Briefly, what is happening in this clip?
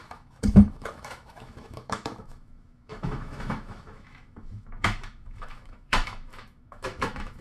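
Hockey card box packaging being unwrapped and opened by hand: wrapping tearing and crinkling, with cardboard rubbing and tapping.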